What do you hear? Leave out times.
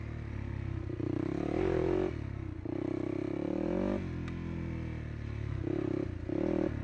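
Dirt bike engine running hard along a trail, revving up and falling back again and again as the rider works the throttle and gears.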